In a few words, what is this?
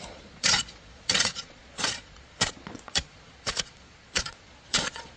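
hoe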